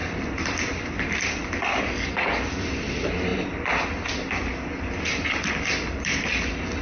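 Footsteps of heeled boots on a hard floor: irregular knocks and taps, a few of them louder, over a steady low room hum.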